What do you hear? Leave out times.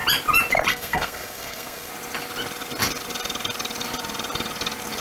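A pet's whines and squeaks.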